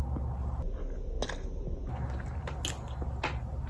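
Close-up biting and chewing of a crispy chicken sandwich, with a few small sharp crunches and mouth clicks scattered through the chewing.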